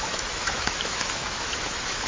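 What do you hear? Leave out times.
Steady rain falling on glazed Korean earthenware onggi jars: an even hiss with many single drops ticking sharply on the jars.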